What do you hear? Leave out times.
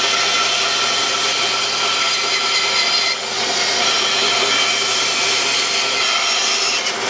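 Band saw running and cutting a curve through a bark-covered log to free a round bowl blank.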